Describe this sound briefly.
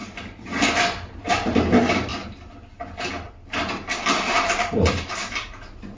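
Featherboards being slid and worked by hand in the T-slot track of a table saw's rip fence: irregular scraping and clicking handling noises in a few bursts.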